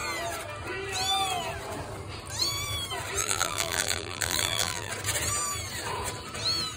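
British Longhair kittens mewing over and over: about a dozen short, high-pitched calls that rise and fall, roughly two a second.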